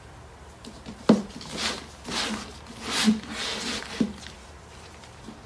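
Upturned cups being set down and slid across a smooth floor: a few dull knocks with scraping slides between them.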